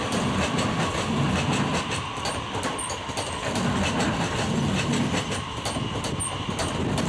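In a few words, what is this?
train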